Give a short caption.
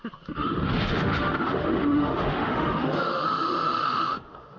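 A scuba diver breathing through a regulator underwater: four breaths, each a rush of gurgling exhaled bubbles, some ending in a higher hiss, over a thin steady tone.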